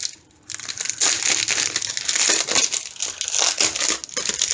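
Clear plastic packaging crinkling as a small bag of diamond-painting drills and its cellophane wrap are handled, an irregular rustling crackle starting about half a second in.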